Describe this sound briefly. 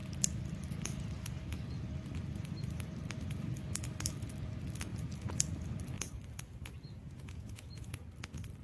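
Wood fire crackling.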